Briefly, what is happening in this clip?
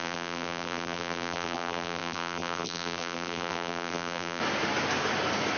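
Escalator running: a steady hiss of the moving steps and drive.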